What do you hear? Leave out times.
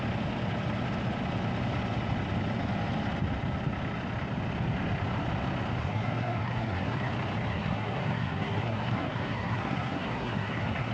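Cummins ISX 14.9-litre inline-six turbo diesel of a 2007 International 9400i semi tractor idling steadily.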